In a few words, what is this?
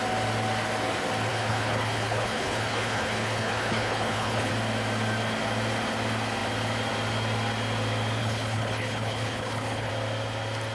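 excavator engine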